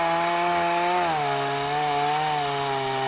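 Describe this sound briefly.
Kawashima two-stroke chainsaw revving up and cutting through a thick log at full throttle: a steady high engine note with a hiss from the chain in the wood, its pitch sagging under the load late in the cut.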